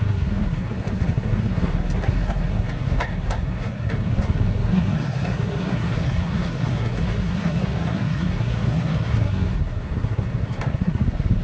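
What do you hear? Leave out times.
A mototaxi's motorcycle engine running under way, heard from inside the passenger cab along with road and wind noise. Its pitch falls and rises again a few times as the driver changes speed.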